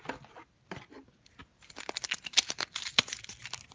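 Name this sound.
plastic wrapper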